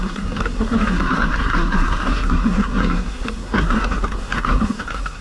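Mountain bike ridden at speed down a dirt trail: wind rushing over the microphone, tyres running over the dirt and the bike rattling, with a sharp knock just before three and a half seconds in.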